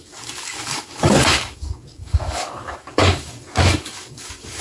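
Knocks and rustling of things being pulled out of a wooden cabinet: a few sharp bumps, the loudest about a second in, then two close together past the middle and a lighter one near the end.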